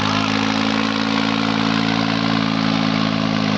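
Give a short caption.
Farm tractor's diesel engine working at full power as it drags a tillage implement through dry soil. It runs steadily and loud.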